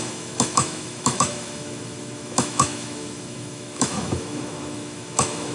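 Computer mouse button clicking, mostly in quick pairs of clicks: four pairs in the first three seconds, then two single clicks.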